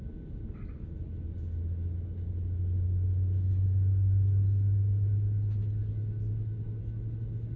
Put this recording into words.
Before the flight in a plane (english company low cost) to go to London.